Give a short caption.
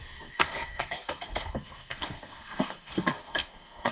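Irregular clinks and clicks of dishes and eating utensils during a meal, over a steady high chirping of crickets.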